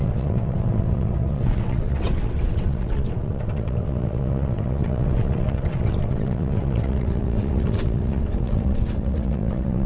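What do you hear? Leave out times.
Volvo B9TL double-decker bus heard from the upper deck while driving: its engine running with the cooling fan's steady, hoover-like whine, the pitch drifting slowly up and down. A few faint clicks sound over it.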